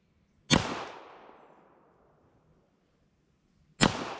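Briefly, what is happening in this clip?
SIG Sauer P226 MK25 9 mm pistol fired in slow, deliberate single shots.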